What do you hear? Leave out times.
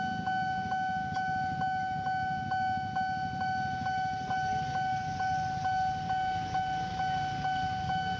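Railroad level-crossing warning bell ringing steadily.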